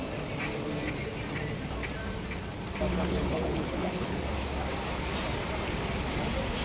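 Heavy rain pouring down in a storm. It grows louder about three seconds in, with a low rumble added for a couple of seconds.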